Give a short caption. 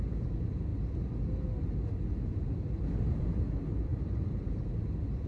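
Steady low roar of engine and airflow noise inside the cabin of an Airbus A320neo airliner on approach to landing, heard from a window seat over the wing.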